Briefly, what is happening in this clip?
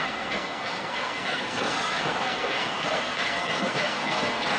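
A steam train hauled by an LMS Stanier Class 5 4-6-0 'Black Five' draws into the platform.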